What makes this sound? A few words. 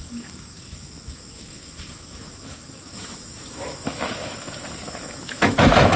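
insects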